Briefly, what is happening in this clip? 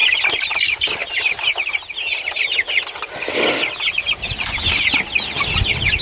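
A flock of young white broiler chickens peeping continuously, a dense chatter of many quick high chirps, while they feed at a trough.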